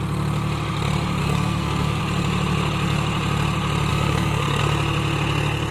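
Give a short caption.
John Deere 5050D tractor's three-cylinder diesel engine running steadily under load while pulling a laser land leveler through dry soil.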